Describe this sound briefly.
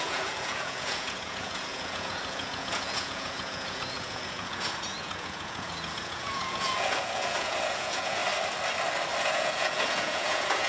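Steam traction engine running as it is driven slowly along: a steady mechanical din with faint voices behind it.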